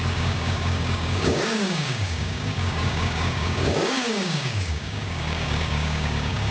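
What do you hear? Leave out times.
2016 Kawasaki Z1000's 1043 cc inline-four idling through dual Lextek XP13C carbon slip-on silencers, blipped on the throttle again and again.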